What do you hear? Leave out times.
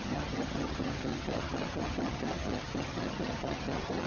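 Faber-Castell Polychromos coloured pencil scratching on hot-press watercolour paper in rapid, short repeated strokes, drawing hedgehog fur.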